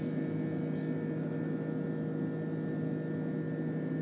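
Steady engine noise inside the cabin of an Airbus A330-300 climbing after takeoff: the Rolls-Royce Trent 700 turbofans' buzzsaw, a rough hum with several steady tones held throughout.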